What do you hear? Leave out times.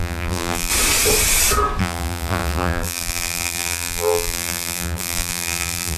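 Aerosol spray paint can hissing in long passes with brief stops between strokes, laying on a third coat of paint.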